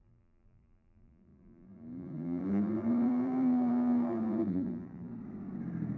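An SUV's engine revving hard as it drives through mud: the pitch climbs, holds high for about two seconds, then drops back to a lower roar. The sound cuts off suddenly near the end.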